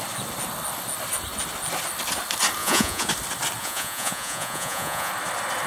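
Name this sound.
horse hooves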